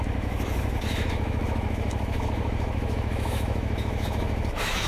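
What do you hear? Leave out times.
Motorcycle engine pulling steadily at low speed over loose gravel, with tyres scraping through the stones.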